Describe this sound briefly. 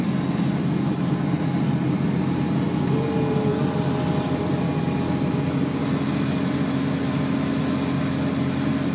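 Atlas Copco portable air compressor running steadily under load as it feeds compressed air down the hose into the well.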